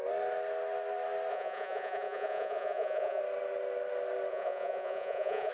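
Approaching locomotive's whistle sounding one long chord of several tones. It steps up slightly in pitch just under half a second in, then fades out near the end.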